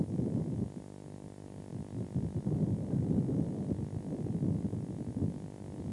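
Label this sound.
boat engine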